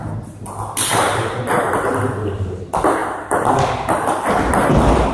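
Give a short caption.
Table tennis rally.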